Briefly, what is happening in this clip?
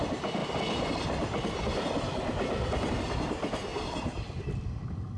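Electric-locomotive-hauled container freight train approaching and passing close by, its wagon wheels clattering rhythmically over the rail joints.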